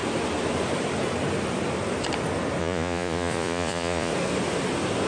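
Steady rushing noise with three faint clicks about a second and a half apart.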